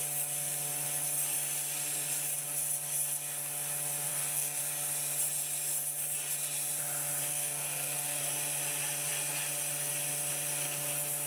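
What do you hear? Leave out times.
A power tool running steadily: an even motor hum under a hissing, scratching noise.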